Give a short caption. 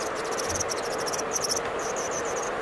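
Steady fan noise from a nail dust collector, with a few sharp clicks as cuticle nippers snip rhinestone parts off a gel nail.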